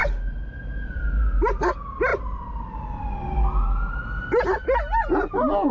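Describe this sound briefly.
Fire truck siren wailing in slow rising and falling sweeps, heard from inside a car.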